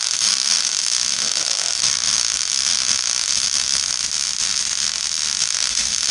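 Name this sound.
welder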